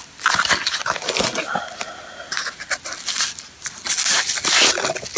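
Hands rummaging through crinkly packing material in a small cardboard box and drawing out a bubble-wrapped package: rustling and crinkling with sharp crackles, dying down for a second or two in the middle.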